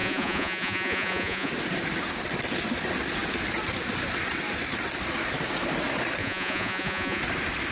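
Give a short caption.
Miniature railway train running along its track, heard from on board.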